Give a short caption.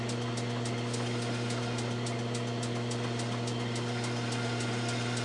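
Logan metal lathe running at a steady speed with a rifle barrel spinning in its chuck, while a lathe tool takes light cuts on the muzzle to form a target crown. Its motor and drive make a steady hum, with a fine, fast ticking over it.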